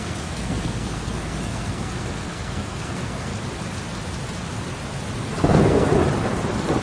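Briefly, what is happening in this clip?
Thunderstorm: steady rain hiss.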